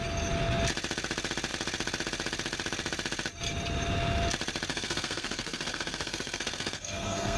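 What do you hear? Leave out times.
GAU-21 .50-calibre door machine gun on a helicopter firing long, rapid bursts, cut off abruptly a few times. Later, a steady helicopter turbine whine and rotor noise run underneath.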